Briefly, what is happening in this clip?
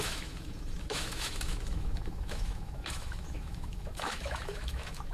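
A hand blade chopping leafy tree branches: about fifteen sharp, irregular strikes, some in quick pairs, over a steady low rumble.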